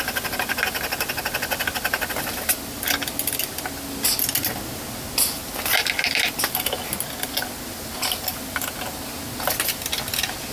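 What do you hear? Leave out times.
Scattered small clicks, taps and scrapes of metal parts and hex keys being handled while a desktop CNC's aluminium frame is assembled by hand.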